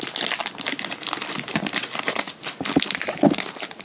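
Foil wrapper of a Pokémon trading-card booster pack crinkling in the hands with many quick irregular crackles, and a short dull thud about three and a half seconds in.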